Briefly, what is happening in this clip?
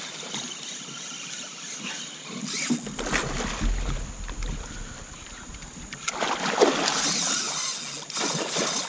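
Bumps, rubbing and low rumbling from an angler shifting about in a plastic fishing kayak while fighting a hooked redfish on a spinning rod.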